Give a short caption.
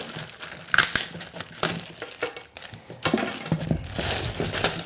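Thin black plastic wrapping crinkling and tearing as it is snipped with scissors and pulled off a cardboard box.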